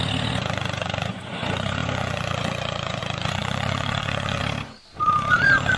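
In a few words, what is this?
tractor engine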